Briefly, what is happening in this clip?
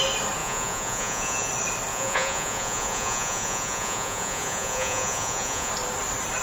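Forest ambience of birdsong.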